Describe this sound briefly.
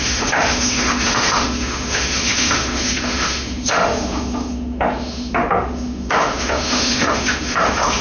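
Gloved fingers rubbing butter around the inside of an aluminium tray: an uneven swishing rub on the metal, broken by frequent short scrapes and clatters of the tray.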